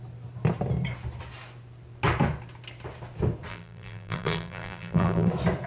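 Scattered light knocks and clatters of kitchen items being handled at a stove, with a short louder rustle near the end, over a steady low hum.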